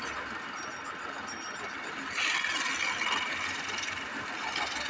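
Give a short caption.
Wood lathe running while a narrow chisel cuts into the spinning wooden spindle.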